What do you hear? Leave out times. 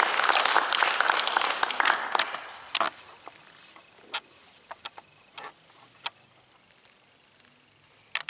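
Audience applauding.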